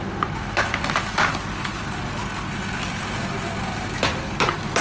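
Handling of cordless power tools: a few scattered clicks and knocks, several close together about a second in and again near the end, over a low steady hum.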